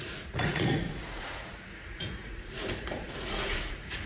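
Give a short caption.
Metal parts of a Honda PCX 125's CVT transmission being handled and fitted by hand: a string of knocks and clicks.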